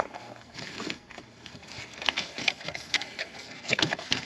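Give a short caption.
Things being rummaged through and handled: irregular clatters, knocks and rustles of objects and boxes being moved and set down.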